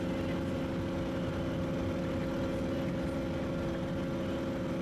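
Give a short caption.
Vehicle engine running steadily under a broad rumble of tyre and road noise, heard from inside the cab while driving on a rough unpaved road; a low, even drone with several held tones that barely change.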